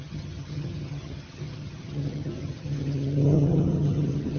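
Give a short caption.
A long roll of thunder over steady rain.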